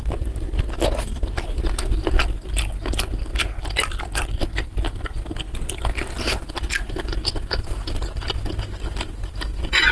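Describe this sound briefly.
Close-miked eating: wet chewing and biting of instant noodles and squid.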